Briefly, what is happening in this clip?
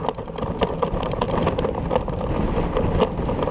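Wind rushing over an action camera's microphone on a moving bicycle.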